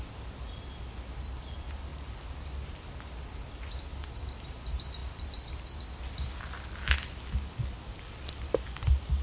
Acres Down, Minstead, UK - 049 Birds, cyclist